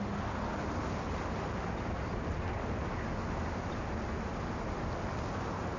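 Steady, even outdoor rushing noise, like wind on the microphone, with no distinct events.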